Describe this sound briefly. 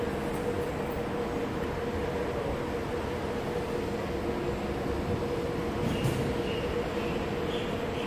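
Singapore MRT East-West Line train running.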